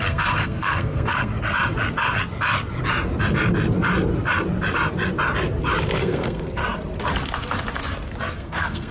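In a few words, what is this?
dog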